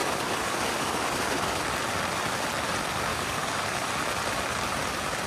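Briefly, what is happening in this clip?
Steady rain falling on a tent fly and the sodden ground outside, heard from inside the tent.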